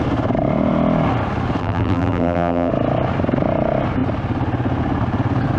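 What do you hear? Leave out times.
Enduro dirt bike engine running steadily through the whole stretch, with small rises and falls in revs as the bike picks its way along a trail, heard close up from the handlebars.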